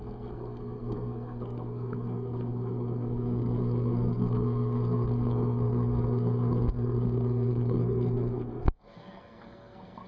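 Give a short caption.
Steady low hum of aquarium pump equipment heard under water.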